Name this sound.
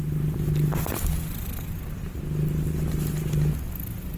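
cat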